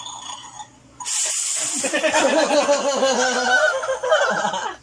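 A short hissing burst about a second in, then a young man laughing hard in a run of pulsing ha-ha sounds for about three seconds.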